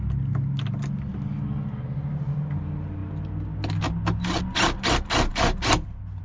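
Cordless DeWalt driver running a bolt in with a steady motor hum for about four seconds, then about eight short, sharp bursts in quick succession as the bolt tightens up.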